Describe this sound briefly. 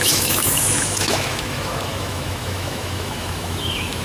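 Shallow river water splashing and trickling.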